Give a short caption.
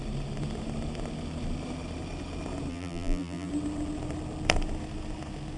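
Motorcycle engine running at road speed on a group ride, its pitch slowly rising and falling with the throttle, over a steady low rumble of wind on the microphone.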